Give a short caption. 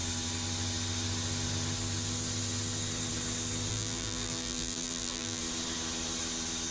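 Michelin MPX 14E 1400 W electric pressure washer running, its motor and pump humming steadily under the hiss of the water jet sprayed onto a strip of carpet.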